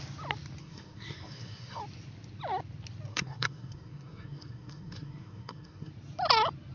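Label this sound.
francolin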